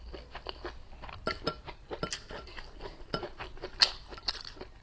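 Close-up eating sounds: wooden chopsticks clicking and scraping against a ceramic bowl held at the mouth, mixed with chewing and slurping of hot pot food. The clicks are irregular, and the sharpest comes about four seconds in.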